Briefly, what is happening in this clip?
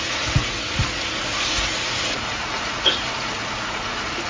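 Minced meat and diced tomato sizzling in a nonstick frying pan while a spatula stirs and scrapes it, with scattered clicks and knocks. The sizzle fades over the stretch.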